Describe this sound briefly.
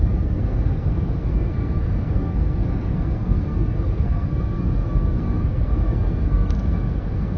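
Cabin noise of an Airbus A321 in flight at low altitude: a steady roar of engines and airflow, with one thin whine that slowly drops a little in pitch.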